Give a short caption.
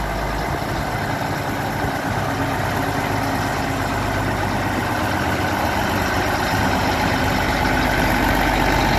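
Scania R124 tractor unit's 12-litre straight-six diesel engine running at low speed as the truck reverses slowly toward the listener. It starts faint and grows steadily louder as it comes closer.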